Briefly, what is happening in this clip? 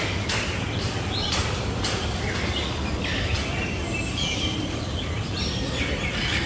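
Many birds chirping and calling, with short sharp chirps and whistled notes coming thick and fast, over a steady low background rumble.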